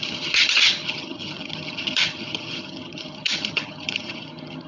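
Plastic bubble wrap being handled, crinkling, with about five sharp pops or snaps spread through it.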